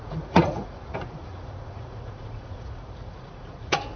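A metal clank from the outdoor disconnect box's cover about half a second in. Near the end comes one sharp snap as the GFCI breaker inside is switched on to power the mini-split, and it holds without tripping.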